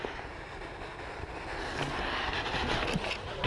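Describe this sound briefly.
Orange airsoft smoke grenade hissing as it pours out smoke.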